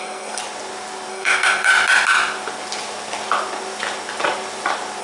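Wire whisk beating zlabia batter in a plastic bowl, clicking against the bowl's side in a quick run of five strikes about a second in, followed by a few softer knocks.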